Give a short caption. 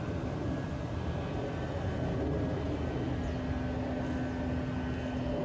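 Outdoor ambience: a steady low rumble of traffic.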